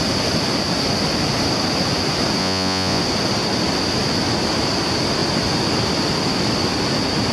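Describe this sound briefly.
The Iguazu Falls' cascades: a steady, loud rush of falling water, with a steady high hiss over it.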